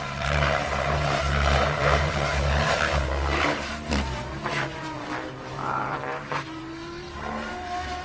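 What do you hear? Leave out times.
Radio-controlled model helicopter flying aerobatics.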